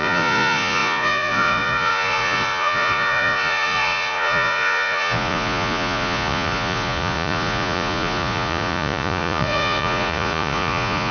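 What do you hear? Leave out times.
Two-tone sirens of emergency vehicles in a convoy, several overlapping high-low tones alternating, heard from inside a vehicle in the column.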